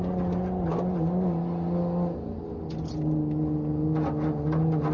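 Nissan R33 Skyline GT-R's RB26DETT twin-turbo straight-six, heard from inside the cabin, running at a nearly steady engine speed. The level dips briefly about two and a half seconds in, and a few sharp clicks and rattles come near the end.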